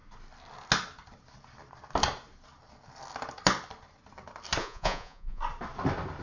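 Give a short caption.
Hands opening a sealed trading-card box and its packaging: irregular sharp clicks and knocks of cardboard and plastic, with rustling and some tearing between them.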